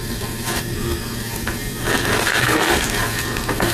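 Handling noise as an adjustable wrench and pipe valve fittings are handled: a click at the start, then a cluster of scraping and clicking about one and a half to two and a half seconds in.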